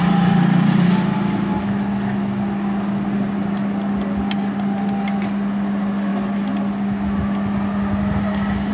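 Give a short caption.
A steady low hum.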